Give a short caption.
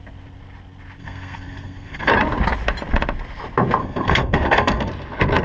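Pilot unbuckling and climbing out of a light aircraft's cockpit.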